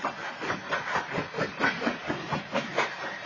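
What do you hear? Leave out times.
BNSF freight train's cars rolling past, steel wheels clattering over the track in a quick, uneven run of sharp clacks over a steady hiss.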